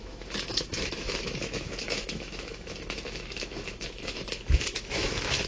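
Plastic fishing-lure packaging crinkling and crackling as it is handled, with a single thump about four and a half seconds in.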